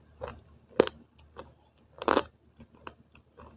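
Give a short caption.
Biting and chewing dry multani mitti (Fuller's earth) clay sticks, a series of crisp, irregular crunches. A few faint clicks come first.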